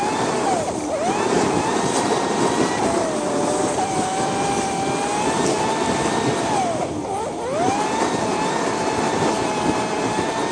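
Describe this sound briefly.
Suzuki GSF1200 Bandit's inline-four engine running at low speed, its pitch repeatedly rising and falling with the throttle, over a steady rush of wind and road noise.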